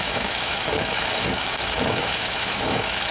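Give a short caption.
Oxy-acetylene torch flame running with a steady hissing rush, broken by irregular small pops and crackles, as it fuses the thin edges of two steel farm disc blades together.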